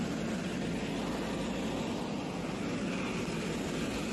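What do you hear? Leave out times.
Diesel engine of a JCB 3DX backhoe loader running steadily under hydraulic load as its bucket scrapes leftover soil out of a tipped-up dump truck body.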